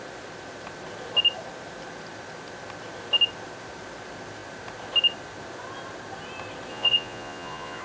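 Samsung NX10 camera's focus-confirmation beep: a short high double beep, four times at about two-second intervals, signalling that autofocus has locked. A faint tick comes about half a second before each beep.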